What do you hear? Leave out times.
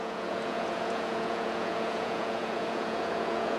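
Steady mechanical hum and rumble of a freight train's diesel engines, holding a few constant tones with no clatter of wheels over rail joints.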